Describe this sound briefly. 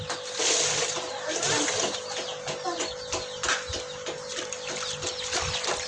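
Chickens clucking and chicks cheeping, many short high calls.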